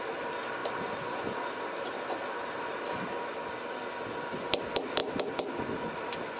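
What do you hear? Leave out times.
Blacksmith's hand hammer striking hot steel on an anvil in quick runs of light blows.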